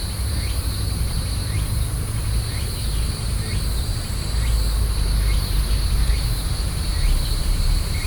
埔里鎮桃米里, Nantou County - In Bed and Breakfasts
Bird calls, Cicadas sound, Frog calls